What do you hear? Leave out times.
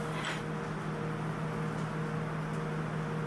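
Sawmill machinery running with a steady hum, broken by a few sharp knocks and clatters of wood and metal as the log is handled on the carriage.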